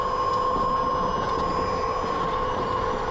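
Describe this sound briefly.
Allett Stirling 51 battery-powered cylinder reel mower running with its 6-blade reel spinning, a steady electric motor hum.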